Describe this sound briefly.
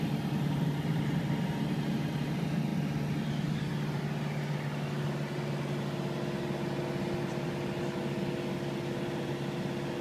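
Piston engine and propeller of a single-engine light aircraft in cruise, heard inside the cabin as a loud, steady drone.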